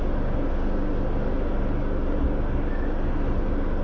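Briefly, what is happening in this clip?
Renfe series 446 electric commuter train running, heard from inside the carriage.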